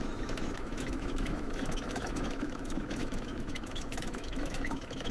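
Bicycle rolling along a gravel road: a steady rush of tyre and wind noise full of small clicks and rattles.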